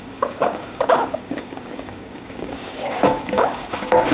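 Cardboard product box being handled and opened by hand: scattered scrapes, taps and rubbing of the flaps, getting louder near the end with a couple of short squeaks of cardboard sliding on cardboard.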